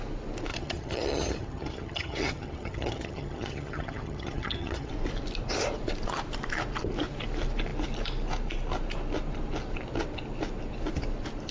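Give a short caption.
Close-up eating sounds of shrimp in chili sauce being bitten and chewed, with many small crunches and clicks throughout.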